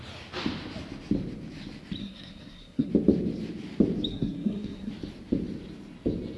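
Marker pen writing on a whiteboard: a run of short strokes and taps against the board, with a couple of brief high squeaks from the marker tip.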